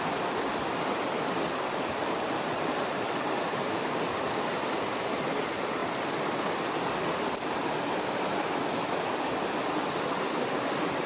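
Mountain stream rushing over rocks through a whitewater riffle, a steady, unbroken roar of water, the stream running high with rainy-season rain.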